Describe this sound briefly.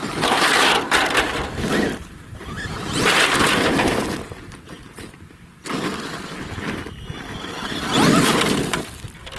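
Electric Axial SMT10 radio-controlled monster truck driving on gravel.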